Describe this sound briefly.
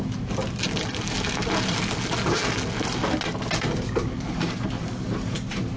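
Rustling of a plastic-bagged rug and cardboard as it is pulled out of a shipping box, with scattered clicks and taps, over a steady low hum.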